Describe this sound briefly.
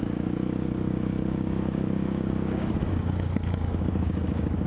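Dirt bike engine running steadily while riding over gravel.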